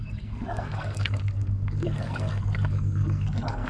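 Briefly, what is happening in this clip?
Water trickling and lapping along a kayak's hull as it moves slowly along the river, with small splashes and clicks, over a steady low hum.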